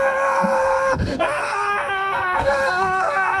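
A man's voice shrieking in a high falsetto: one long held shriek for about a second, then a rapid string of short yelping, warbling cries.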